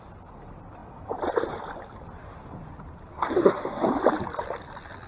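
Hooked brown trout thrashing and splashing at the water's surface beside the boat while being played on a rod, in two bouts: a short splash just over a second in and a longer, louder flurry from about three and a half seconds.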